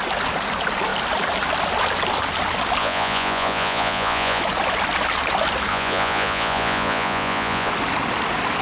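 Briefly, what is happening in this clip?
Shallow brook running over stones, a steady rush and babble of water.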